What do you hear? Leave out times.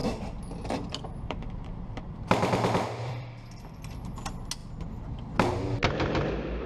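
Full-automatic gunfire on an indoor range.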